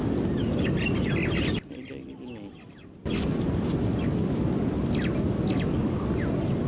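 Small birds chirping in short, scattered calls over a steady low outdoor rumble, with a brief quieter break about a third of the way in.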